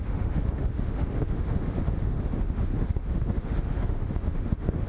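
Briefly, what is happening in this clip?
Airflow rushing over a GoPro camera mounted on a Multiplex Cularis RC glider in flight: a steady, low rumble of wind on the microphone.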